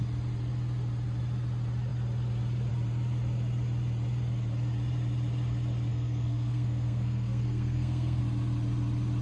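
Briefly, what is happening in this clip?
Porsche 911 GTS flat-six engine idling steadily, heard from inside the cabin.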